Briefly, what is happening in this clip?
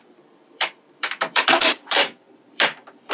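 Small magnetic balls clicking and clacking as they snap together and are set down in slabs and sheets.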